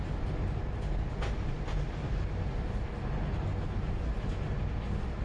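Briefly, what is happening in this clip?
Inside a Scania K230UB single-deck bus on the move: the rear-mounted five-cylinder diesel engine and the road noise give a steady low rumble.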